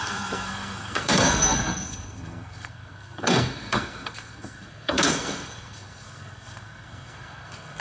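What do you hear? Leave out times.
Kia K165 light truck's diesel engine idling steadily, with four loud metal bangs of the cab and its door being shut, the first and last the loudest.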